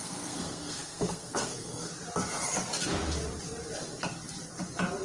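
Spatula stirring a shredded chicken filling in a nonstick kadhai: a low scraping with a few irregular knocks of the spatula against the pan.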